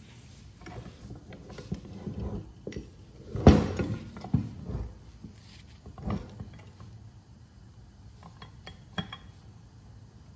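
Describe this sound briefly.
Irregular metal clanks, clicks and scrapes of an old bench vise being handled and taken apart on a wooden workbench, as its jaws, screw handle and swivel base knock and rub together.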